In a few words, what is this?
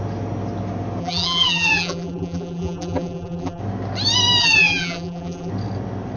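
cat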